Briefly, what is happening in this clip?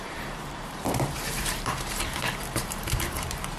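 Irregular light taps and knocks of a wooden popsicle stick and plastic cup against a 3D-printed mould as silicone sealant is worked into it.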